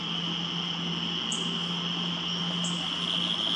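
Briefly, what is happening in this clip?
Steady, high-pitched trilling of insects.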